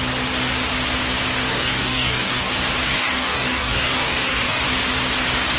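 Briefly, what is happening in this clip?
Large wall-mounted fan running: a steady, even rush of air with a low hum underneath.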